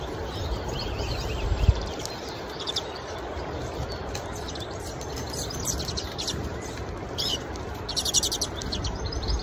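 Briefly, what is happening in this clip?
Small finches at a seed feeder giving scattered short high chirps and twitters.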